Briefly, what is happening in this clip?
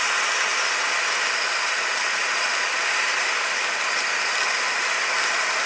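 Ground firework fountain burning with a steady hiss of spraying sparks.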